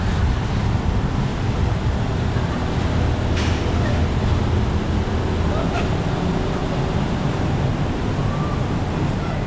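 Steady low rumble and hiss of a vehicle inspection bay: a minibus engine running on the headlight test stand, mixed with the wind of a large floor fan. A brief sharp sound about three and a half seconds in.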